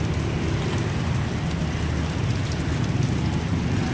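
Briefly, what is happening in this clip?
Steady street-side noise: a low traffic rumble under a continuous hiss.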